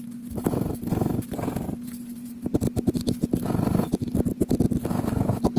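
Plastic scratcher tool scraping the coating off a scratch-off lottery ticket in short strokes, turning into rapid back-and-forth scratching about two and a half seconds in.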